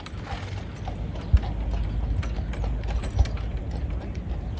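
A horse's hooves clip-clopping on a paved street as it pulls a two-wheeled cart, in quick irregular clacks over a low, steady rumble.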